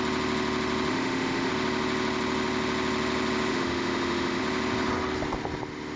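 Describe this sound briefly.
An engine idling steadily.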